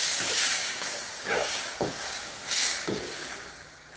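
Water sizzling and hissing as it hits caramelized sugar and aromatics in a hot steel wok, the hiss dying away over a few seconds. A few short scrapes of a metal spatula against the wok come through as it fades.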